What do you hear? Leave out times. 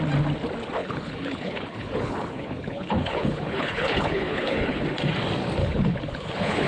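Water rushing and splashing along the hull of a National 18 sailing dinghy under way.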